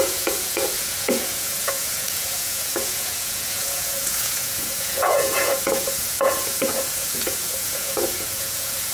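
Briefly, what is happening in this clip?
Chopped garlic and ginger sizzling in hot oil in a nonstick wok. A wooden spatula stirs them, scraping and tapping against the pan now and then.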